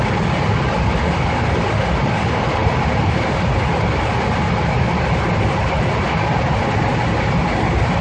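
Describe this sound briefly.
Steady roar of engine and rushing air heard inside an airliner cabin in flight, with a faint steady hum over the deep rumble.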